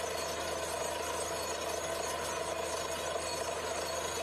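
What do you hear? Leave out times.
Borewell drilling rig running steadily, its engine and air compressor blowing water and rock slurry up out of the bore; the gush of water shows the bore has struck groundwater.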